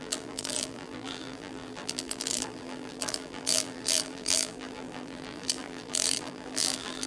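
Small socket ratchet clicking in short bursts of back-strokes as the V-band clamp bolt on a turbocharger is tightened down. There are about eight bursts, some longer runs of clicks and some single quick strokes.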